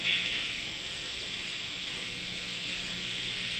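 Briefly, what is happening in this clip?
Test generator attacked by repeated out-of-sync breaker closures, heard from a recording played back in a large hall.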